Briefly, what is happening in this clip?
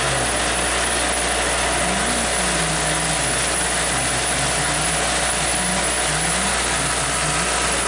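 Stainless steel vibratory bowl feeder running, its drive giving a steady hum while plastic bottle caps rattle and chatter along the bowl's spiral track.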